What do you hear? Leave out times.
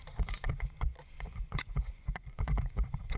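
Footsteps of a person walking, heard from a head-mounted camera as a steady run of low thumps and sharp clicks.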